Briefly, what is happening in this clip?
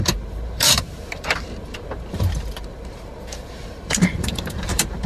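Inside a car: a steady low rumble, with a handful of short clicks and knocks scattered through.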